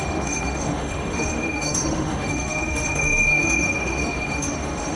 Utena, Lithuania, balcony, rain
rain in my balcony (if somebody would like to drop a bomb - it's right here) and happy chimes
10 August 2012